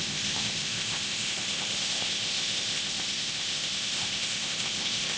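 Sliced mushrooms and diced onion sizzling steadily in olive oil in a hot frying pan, an even hiss with a few faint pops.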